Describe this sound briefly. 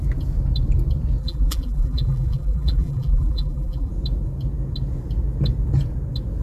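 Steady low rumble of a car driving, heard from inside the cabin.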